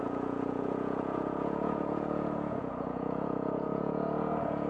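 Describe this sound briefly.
Yamaha WR250R's single-cylinder four-stroke engine running at a steady throttle while the motorcycle rides through shallow floodwater, with water splashing under the front wheel.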